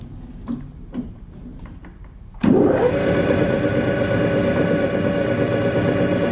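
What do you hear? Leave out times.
A few light knocks.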